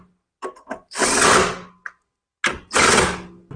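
Power drill with a socket bit driving in the recoil starter bolts on a Honda GCV160 mower engine, in three short bursts about a second and a half apart.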